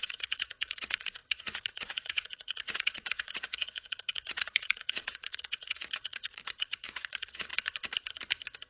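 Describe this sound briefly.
Typing on a DZ60 60% mechanical keyboard with Cherry MX Brown switches and Zeal stabilizers in an acrylic case.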